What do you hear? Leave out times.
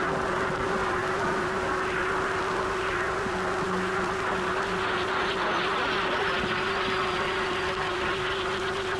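Roar of the Burya cruise missile's rocket boosters at launch.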